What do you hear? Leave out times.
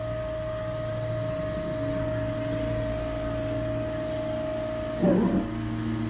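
Steering and wheel-lean servos of a 1:14 scale RC Cat 14M3 motor grader.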